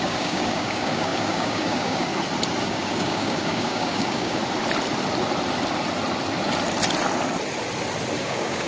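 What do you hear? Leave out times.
Shallow stream running over stones.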